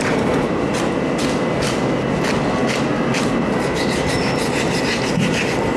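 Kitchen knife slicing and scraping along a beef shank bone, cutting the meat away in a series of short, irregular strokes.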